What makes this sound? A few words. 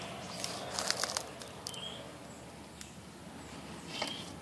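leaf litter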